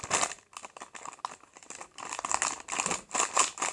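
Crinkling of a plastic Glimmies blind-bag packet being handled and squeezed in the hand, in uneven bursts, with a quieter stretch from about half a second to two seconds in.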